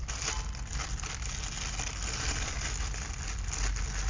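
Thin plastic bag crinkling as hands handle and unwrap a camera lens in it, over a steady low rumble.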